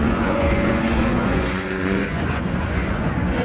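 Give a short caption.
Several motocross bikes' engines revving on a dirt track, their pitch rising and falling as the riders work the throttle.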